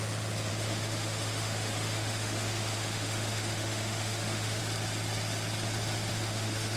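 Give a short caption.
Rolls-Royce Merlin Mk 500 27-litre V12 aero engine running on a test stand, turning its propeller at a steady speed with an unchanging note.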